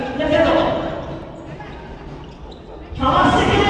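Futsal game sound in an indoor arena: ball kicks and bounces on the hardwood court under players' and spectators' voices. About three seconds in, crowd noise rises suddenly and stays loud, as a shot at goal draws a reaction.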